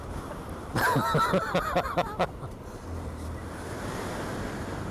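Wind noise rushing over the microphone and road and engine noise from a Honda Monkey 125 riding along at speed. A steady low engine hum comes up about three seconds in.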